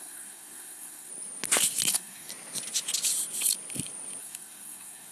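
Steady high-pitched insect chorus, with a burst of loud knocks and rustling from about one and a half to four seconds in.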